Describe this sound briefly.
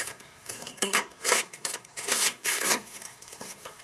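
Scraper scraping and scooping burnt, crunchy grease residue out of a grill's drip pan in quick, repeated strokes.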